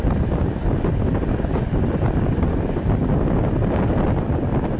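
Steady rush of wind on the microphone over the running rumble of a passenger train, recorded at an open train window.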